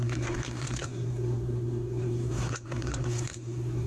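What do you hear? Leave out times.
Small rune pieces being handled and laid out on a table: scattered clicks and light rustling.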